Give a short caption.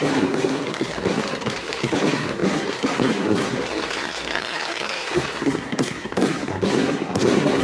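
Funke Chrys-Rain Blue 100-shot, 30 mm firework battery: a short quiet fuse burn.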